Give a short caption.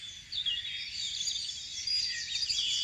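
A flock of birds chirping and chattering without pause.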